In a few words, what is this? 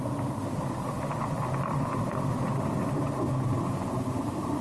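airlift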